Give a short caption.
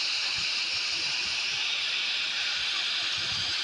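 Oxygen gas venting from the pipework of an oxygen storage tank: a loud, steady hiss as pressure is released after an oxygen leak. A faint wavering whistle rides on the hiss in the later part.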